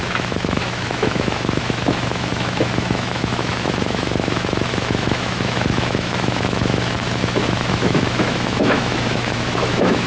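Steady hiss and crackle of an old 1940s film soundtrack with a low steady hum. Scattered faint clicks and knocks run through it, with no speech.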